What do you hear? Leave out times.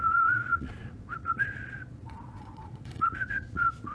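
A man whistling a wandering tune in many short notes, one clear tone sliding up and down in pitch.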